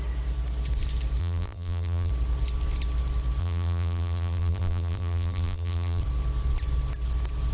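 Electromagnetic fields picked up by a small loop antenna and played as audio: a steady electrical mains hum with its overtones, crossed by a few sharp clicks.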